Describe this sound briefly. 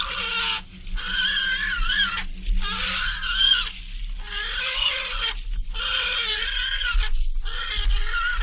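Peregrine falcon at the nest calling again and again in alarm as an owl attacks.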